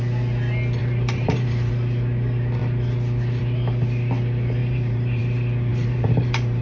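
Steady low room hum, with one sharp click about one and a half seconds in and a few soft taps near the end.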